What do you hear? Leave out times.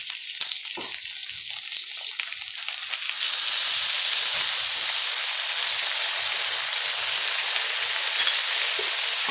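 Okra and onions sizzling in hot oil in a metal pan while a slotted metal spatula stirs them, with scattered scrapes and taps of the spatula against the pan.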